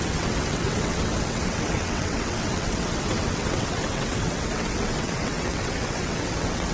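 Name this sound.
floodwater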